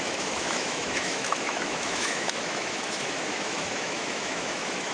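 Shallow river running steadily over stones and boulders.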